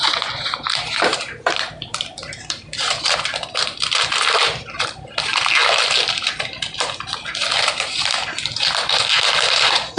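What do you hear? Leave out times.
A foil trading-card pack wrapper being torn open and crumpled by hand: irregular crinkling and tearing in bursts with short pauses.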